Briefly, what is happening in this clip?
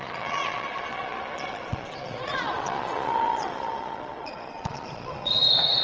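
Volleyball rally on an indoor court: the ball is struck with three sharp thumps and sneakers squeak on the floor.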